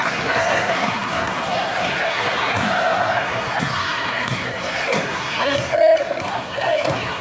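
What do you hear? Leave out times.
A basketball being dribbled on a hardwood gym floor, with short knocks throughout, under a steady mix of spectators' and players' voices calling out.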